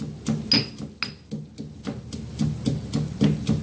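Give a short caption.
Stone pestle pounding dried shrimp in a stone mortar.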